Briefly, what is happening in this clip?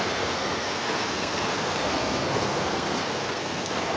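Shallow ocean surf washing up the beach.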